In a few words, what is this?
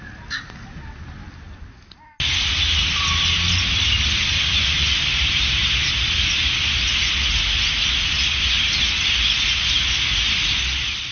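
bird flock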